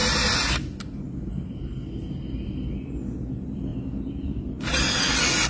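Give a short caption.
Cordless drill running into the cedar boards in four bursts.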